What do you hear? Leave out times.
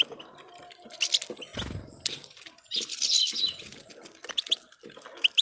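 Small birds feeding at a seed feeder: irregular pecking and tapping clicks.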